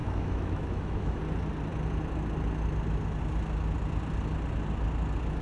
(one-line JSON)
{"title": "berlin: grenzallee - A100 - bauabschnitt 16 / federal motorway 100 - construction section 16: crane lifts steal beam", "date": "2016-04-16 17:16:00", "description": "big crane lifts big steal beam\napril 16, 2016", "latitude": "52.47", "longitude": "13.46", "altitude": "37", "timezone": "Europe/Berlin"}